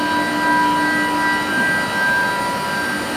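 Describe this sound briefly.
Long-bar induction hardening and tempering line running: a steady high-pitched whine of several tones over constant machine noise.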